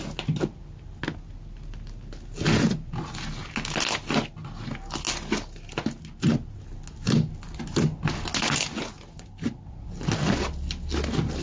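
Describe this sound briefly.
Pink fluffy slime being pressed, folded and stretched by hand, giving irregular sticky crackles and tearing sounds as it is pulled apart.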